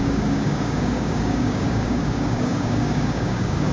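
Steady background hum and hiss of room noise, picked up by the podium microphone during a pause in speech.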